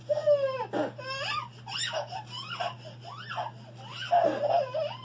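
High-pitched laughter and squeals in several bursts, sweeping up and down in pitch, over a steady low hum.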